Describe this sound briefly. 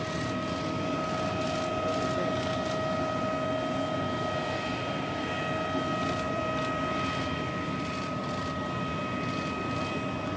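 Jet aircraft engines idling: a steady high whine of several held tones over an even rushing hum.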